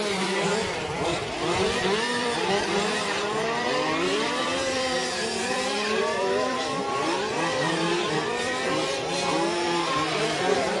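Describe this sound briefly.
Several radio-controlled racing cars running laps together. Their small motors each rise and fall in pitch as they speed up and slow for the corners, the sweeps overlapping without a break.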